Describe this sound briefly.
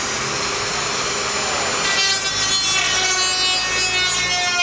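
Inexpensive electric rotary tool with a sanding drum running against the cut edge of an aluminium skin, deburring and smoothing the opening.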